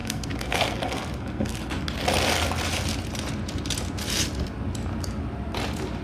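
Loose Lego pieces rattling and rustling in a plastic basket as a hand rummages through them, in several short spells.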